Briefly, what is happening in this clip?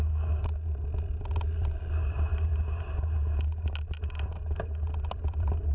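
Mountain bike rolling down a dirt singletrack, heard through a handlebar-mounted camera: a steady loud low rumble from the ride, with frequent clicks and rattles from the bike and trail.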